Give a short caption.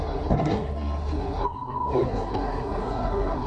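Drag race car's engine idling with a steady heavy rumble.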